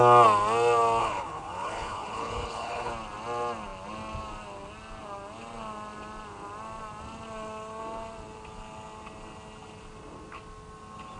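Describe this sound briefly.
Electric motor and propeller of a small RC flying wing buzzing.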